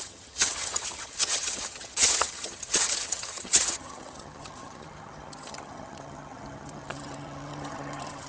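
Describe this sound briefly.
Footsteps crunching through dry leaves, grass and twigs.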